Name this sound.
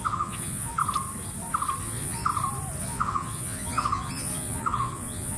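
bird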